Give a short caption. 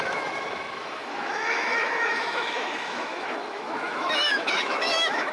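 Seabird cliff colony: many overlapping calls from kittiwakes, guillemots and gulls.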